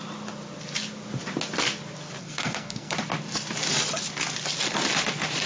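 Puppies scuffling and play-wrestling close to the microphone: irregular clicks, scratches and crinkly rubbing noises. They start about half a second in and grow denser in the second half.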